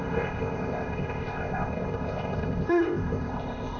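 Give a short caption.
Vehicle horns in street traffic.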